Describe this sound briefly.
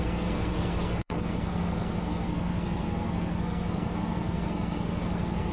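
1994 Bompani BO27027 washer dryer running a wash cycle: a steady mechanical hum from the motor and turning drum.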